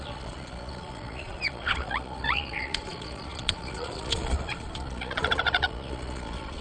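Ring-necked parakeets calling: a few short, swooping squawks about one to two seconds in, then a fast chattering trill around five seconds in, with a few sharp clicks in between over a steady background hiss.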